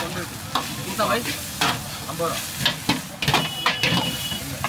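Steel ladle scraping and knocking against a large iron wok as chicken fried rice is stir-fried and tossed, with irregular clanks several times a second over the sizzle of the rice.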